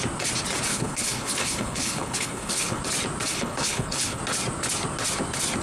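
Tarot deck being shuffled by hand, a steady run of crisp card strokes at about three a second, as another card is about to be drawn.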